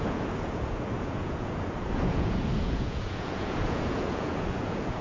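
Steady rush of a fast river pouring through whitewater over rocks.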